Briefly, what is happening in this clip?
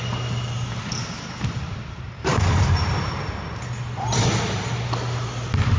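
Basketballs bouncing and thudding on a hardwood gym floor and off the backboard and rim, at irregular intervals and echoing through the large gym. A few short high sneaker squeaks come between the impacts.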